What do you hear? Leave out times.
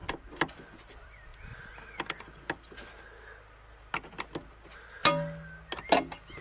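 Irregular metallic clicks and clinks of a 10 mm wrench and tools working the negative terminal clamp on a car battery.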